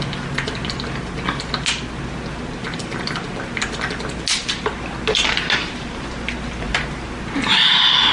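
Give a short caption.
Close-miked eating sounds: scattered mouth clicks and smacks while chewing giant shrimp.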